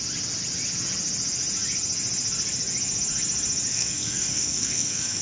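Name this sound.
cicada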